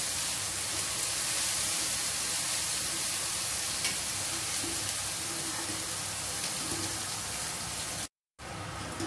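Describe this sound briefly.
Chopped red sambal ingredients sizzling in hot oil in a frying pan.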